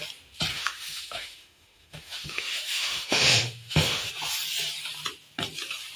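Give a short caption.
Hands rubbing coarse semolina, freshly coated with oil, against a plastic basin: a gritty rustling and scraping in uneven strokes.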